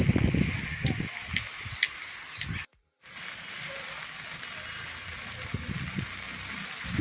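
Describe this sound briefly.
Steady light rain: a faint, even hiss.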